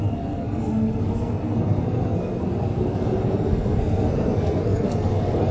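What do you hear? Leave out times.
Korail Class 3000 electric multiple unit heard from inside the car.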